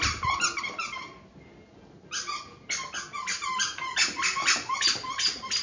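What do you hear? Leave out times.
Squeaky pig toy squeezed over and over in a dog's mouth.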